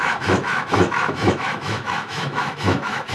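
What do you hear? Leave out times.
A single sharp knock.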